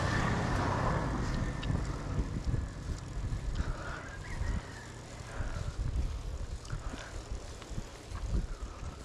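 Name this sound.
passing vehicle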